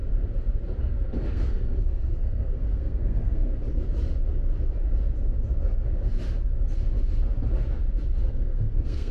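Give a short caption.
NJ Transit commuter train heard from inside the passenger car at speed: a steady low rumble of wheels on rail.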